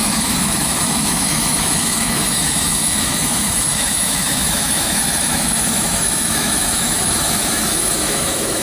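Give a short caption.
Steady drone of a WC-130J Hercules's four turboprop engines heard from inside the cabin.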